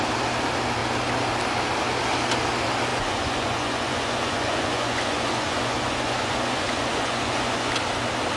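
Whitewater rapids of a river rushing steadily, with a constant low hum underneath.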